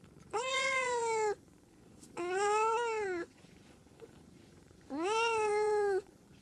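Kitten meowing: three drawn-out meows of about a second each, each rising a little then falling in pitch, with a fourth beginning near the end.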